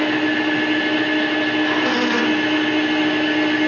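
Metal lathe running at speed, just started, a steady hum with a whine, while a 35/64 in drill bit is fed into bronze hex stock to drill a pilot hole; a brief hiss comes about two seconds in.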